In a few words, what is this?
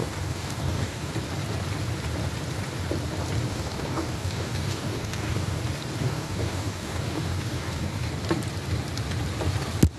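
rain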